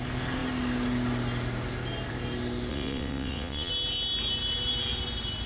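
Low-speed riding noise from a Harley-Davidson Street 750's V-twin, mixed with the engines of heavy lorries close alongside. It is a steady low hum with a rushing haze over it.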